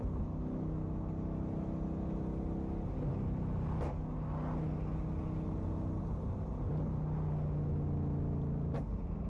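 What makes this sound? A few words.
car engine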